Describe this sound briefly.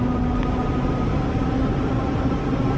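Electric bike motor whining steadily, its pitch drifting slowly up and down, over a continuous low rumble.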